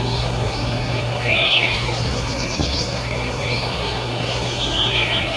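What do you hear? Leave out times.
Several birds singing, with quick varied phrases, over a low steady hum.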